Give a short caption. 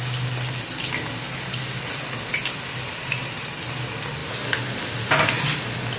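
Oats-and-vegetable manchurian balls deep-frying in hot oil.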